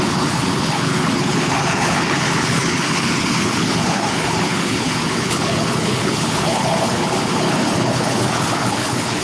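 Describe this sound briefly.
Steady outdoor background noise, with faint short pitched calls now and then.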